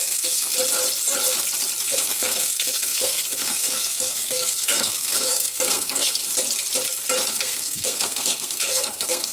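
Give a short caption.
Green chillies, garlic, curry leaves and mustard and cumin seeds sizzling in hot oil in an aluminium pot.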